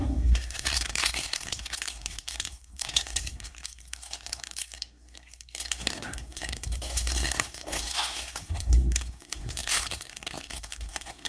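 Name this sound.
card pack wrapper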